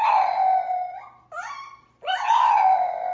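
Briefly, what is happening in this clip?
French bulldog howling with its head thrown back: five long howls, each sliding down in pitch, with shorter cries in the gaps between them.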